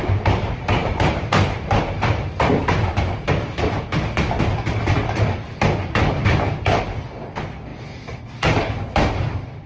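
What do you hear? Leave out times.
Boxing-gloved punches landing on a hanging heavy bag.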